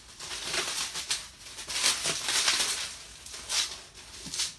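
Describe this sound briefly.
Plastic bubble wrap crinkling and rustling in irregular bursts as it is unwrapped from a package by hand.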